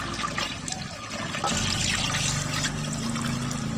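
Meat broth being poured from a large vessel into a pot of beef trotters and shank pieces, a steady splashing pour. One sharp knock sounds about one and a half seconds in.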